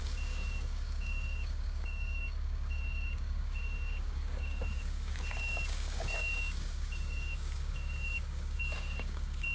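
Dump truck's engine running steadily while its backup alarm beeps about twice a second, stopping about a second before the end, as the raised bed pours a load of dirt.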